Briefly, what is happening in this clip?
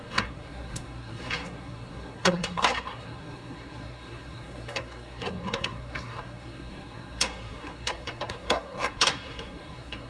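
Irregular metallic clinks, taps and knocks of a steel bracket and hand tools, as an exhaust/transmission-mount bracket is worked onto its studs under the vehicle, over a steady background hum.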